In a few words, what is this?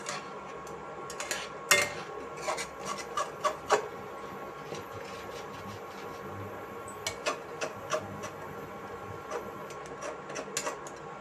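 pan stirring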